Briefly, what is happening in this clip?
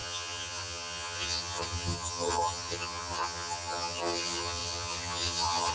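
Swimming-pool water heard through an underwater camera: muffled gurgling and bubbling with scattered clicks and knocks.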